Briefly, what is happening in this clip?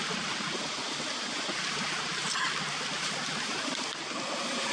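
Steady outdoor hiss with a few short, sharp clicks.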